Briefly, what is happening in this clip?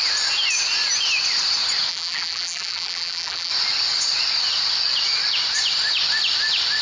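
Outdoor nature ambience: a steady, high insect drone, with birds repeatedly giving short, rapid trills.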